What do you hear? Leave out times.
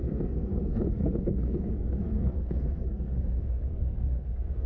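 Steady wind buffeting on the microphone of a moving e-bike, a continuous low rumble, with scattered small clicks and knocks.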